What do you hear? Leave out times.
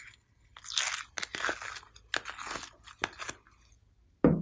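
Hands squishing, pressing and stretching glitter slime and soft clay, giving irregular bursts of sticky squishing and crackling.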